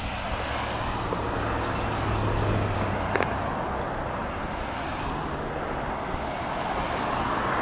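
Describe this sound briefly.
Road traffic on a busy multi-lane road.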